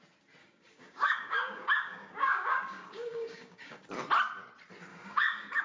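Schnauzers barking in a string of short, sharp barks, starting about half a second in: excited barking as they greet their owner coming home.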